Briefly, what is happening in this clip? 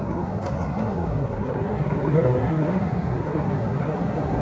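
Distant city road traffic.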